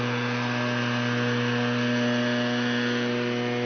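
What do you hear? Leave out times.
Backpack leaf blower's two-stroke engine running steadily at high throttle, blowing grass clippings off a concrete driveway.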